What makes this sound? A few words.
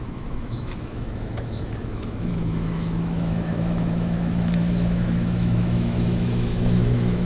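engine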